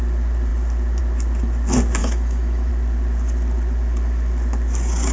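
Packing tape on a cardboard box being slit open with a small hand-held tool: a short scrape about two seconds in, then a longer scraping stretch with crackling tape and a few clicks near the end, over a steady low hum.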